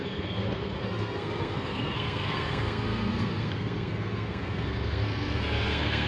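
Steady background road-traffic noise, with a low rumble that grows louder in the second half and a few brief high tones.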